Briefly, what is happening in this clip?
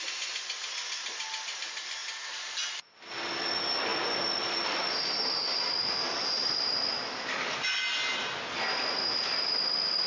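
Steady mechanical noise with a fast, even pulse.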